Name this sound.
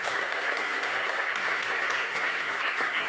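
applause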